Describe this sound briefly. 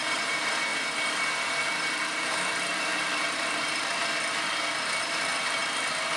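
Circa-1948 Gorton 8-1/2D milling machine cutting an aluminum casting: a steady, unbroken cutting noise with a few constant high tones from the spindle and cutter.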